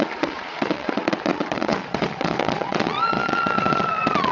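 Fireworks finale barrage: a rapid, overlapping string of shell bursts and crackling reports, many bangs a second with no let-up. About three seconds in, a high drawn-out tone is held and then falls away just before the end.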